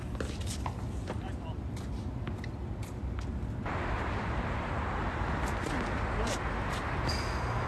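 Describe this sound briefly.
Tennis rackets striking the ball.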